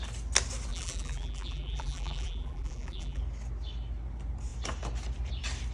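Paper banknotes and cash envelopes rustling as bills are counted and moved, with a few short flicks, one sharper about half a second in, over a steady low hum.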